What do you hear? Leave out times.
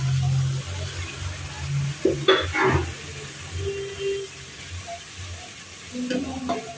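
Oil sizzling in a wok as sliced onions, spice powder and green chillies fry, with a spatula scraping and clicking against the pan. Later, water goes into the pan and the sizzle gives way to bubbling.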